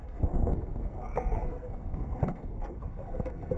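Wind buffeting the microphone in a steady low rumble, with scattered light knocks and rustles as a northern pike is handled in a landing net on the wooden dock boards.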